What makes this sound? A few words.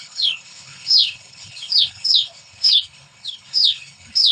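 chicken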